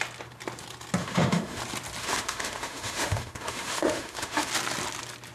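Plastic courier mailer and inflated air-column bubble wrap crinkling and rustling as they are cut open and pulled apart by hand, with a sharp click about four seconds in.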